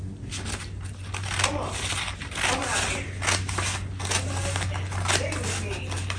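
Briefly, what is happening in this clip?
Scissors snipping through a sheet of mulberry paper (Jen Ho), with the paper crinkling as it is handled: an irregular string of short snips and rustles.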